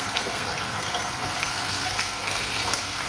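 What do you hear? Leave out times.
Raw chicken pieces sizzling in hot sunflower oil in a frying pan.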